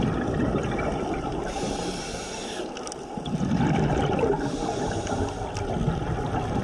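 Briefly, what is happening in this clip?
Scuba diver breathing through a regulator underwater.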